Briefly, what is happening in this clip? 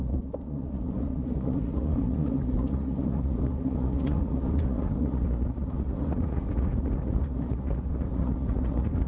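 Steady wind rushing over the microphone of an action camera mounted on a racing road bike, with road rumble, as the bike rides at race speed.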